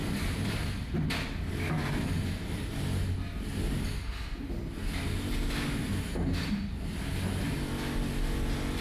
Beitou, Taipei - Being renovated house
Being renovated house, Binaural recordings+Zoom H4n +Contact Mic.